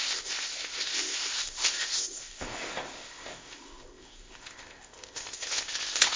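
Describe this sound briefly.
Foil wrappers of trading-card packs crinkling and tearing as the packs are ripped open by hand.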